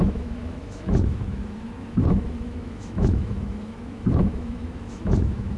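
Suspense soundtrack: a deep, heartbeat-like thump about once a second over a steady low drone.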